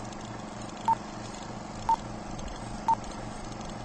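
Film leader countdown beeps: a short, high beep once a second, five in all, over a steady hum and hiss.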